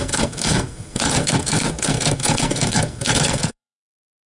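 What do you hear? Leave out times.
Typewriter keys clacking in a fast run of keystrokes.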